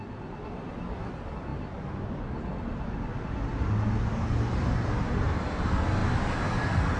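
Street traffic: steady noise of passing cars that swells about halfway through as a vehicle passes close by, adding a heavier low rumble.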